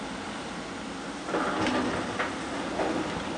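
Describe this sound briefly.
Large hydraulic excavator at demolition work: a steady diesel engine, with crunching and crashing of broken concrete and rubble.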